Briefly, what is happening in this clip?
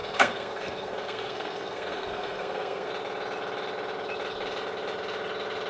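A steady mechanical hum with a couple of sharp clicks as the ignition key is found.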